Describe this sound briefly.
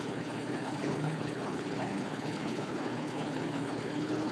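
Ex-Keio 3000-series electric railcar pulling away from a station, heard from inside the car.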